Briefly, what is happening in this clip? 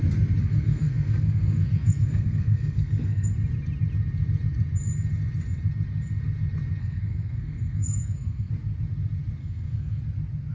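Small diesel switcher locomotive's engine running as it moves past close by with a low rumble.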